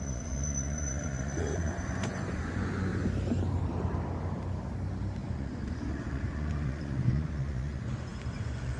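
Highway traffic with cars and trucks driving past: a steady engine rumble and tyre noise that swells about three seconds in.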